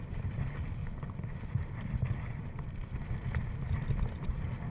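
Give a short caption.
Mountain bike ridden along a dirt trail: a steady rumble of tyres and wind on the microphone, with scattered sharp knocks and rattles as the bike goes over bumps.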